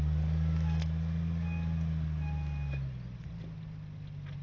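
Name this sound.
car engine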